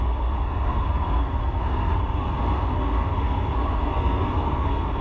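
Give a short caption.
Motorcycle on the move at a steady speed: a loud, unbroken rush of engine, wind and road noise that holds even throughout.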